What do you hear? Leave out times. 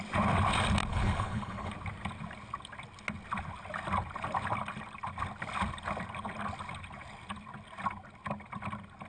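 Kayak paddle strokes and river water splashing and lapping against the hull, picked up by a GoPro mounted low on the bow.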